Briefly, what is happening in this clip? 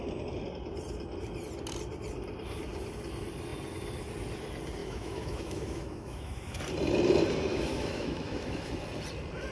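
RC rock crawlers, a Traxxas TRX-4 and a YK4106, climbing rock.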